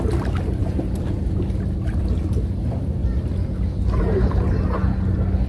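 Boat engine running, a steady low drone with a constant hum.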